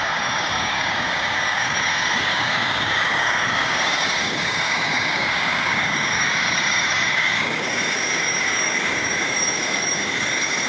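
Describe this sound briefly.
Boeing 767-200 airliner's jet engines at taxi power, a steady rushing drone with a thin high whine.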